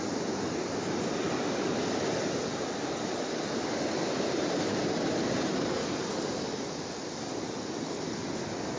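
Steady wash of ocean surf, swelling a little midway and easing again.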